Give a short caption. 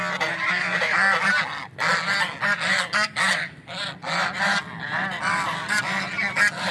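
A flock of domestic geese honking and cackling, many calls overlapping in a continuous chorus with a few short lulls.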